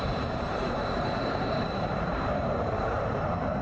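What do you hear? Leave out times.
F/A-18 fighter jet's engines passing in a display flight.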